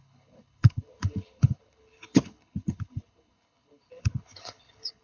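Computer keyboard keys being typed slowly, about a dozen separate key clicks at uneven spacing, with a pause of about a second after the middle.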